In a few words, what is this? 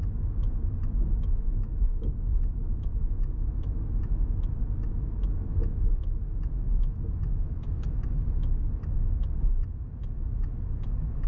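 car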